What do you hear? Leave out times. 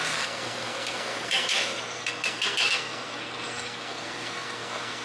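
Oyster fritters frying in a wok of hot oil with a steady sizzle, and metal utensils and pans clinking sharply several times in the first two-thirds.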